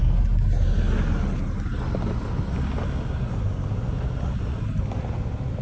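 A four-wheel drive's engine running with a steady low rumble, easing off slightly in the first couple of seconds, with a few faint knocks.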